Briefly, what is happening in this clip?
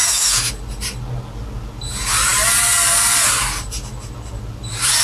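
High-pitched electric motor and gear whine from a remote-controlled LEGO Technic 6x6 truck model driving.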